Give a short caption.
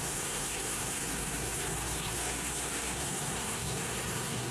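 Steady outdoor background of a low machine-like hum under an even hiss.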